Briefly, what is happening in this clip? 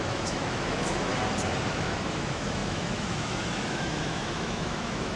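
Steady rushing street noise of road traffic.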